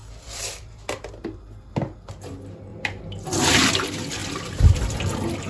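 Kitchen tap water running into a bowl of rice as it is rinsed at the sink. It comes on loudly about three seconds in, with a dull knock of the bowl soon after. Light clicks and small knocks of kitchenware come before it.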